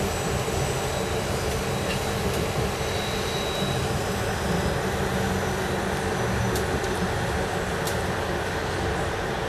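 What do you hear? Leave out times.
Steady running noise inside a moving MARC commuter train coach: a low rumble of wheels on the rails under a constant hum.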